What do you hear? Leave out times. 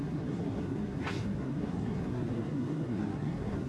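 Steady low roar inside the cabin of an Airbus A340-300 in flight: airflow and engine noise, unchanging.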